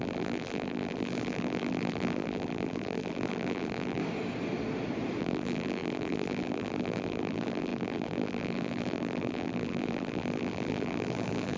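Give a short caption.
New York City F subway train running through a tunnel, heard from inside the car: a steady rumble of wheels on rail with a faint high whine above it.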